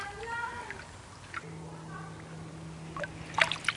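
River water gurgling into a plastic water-purifier container held under the surface, with short glugging blips as air escapes. Near the end it splashes louder as the container is lifted out and water pours off it.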